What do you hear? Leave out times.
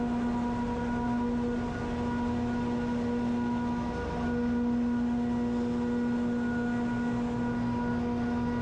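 Steady loud drone of running machinery in an ammonia refrigeration plant: a constant rushing hum with a steady pitched whine held at one pitch throughout.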